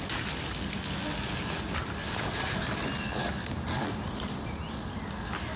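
Talaria XXX electric dirt bike picking its way up a rocky gully: scattered clicks and knocks of tyres and chassis on loose rock over a faint steady background, with no engine sound, thinning out over the last second or two as the bike moves away.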